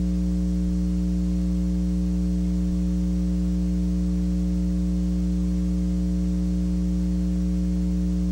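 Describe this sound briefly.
Steady electrical mains hum with a faint hiss, unchanging throughout: the tape or transfer noise of a silent film with no sound of its own.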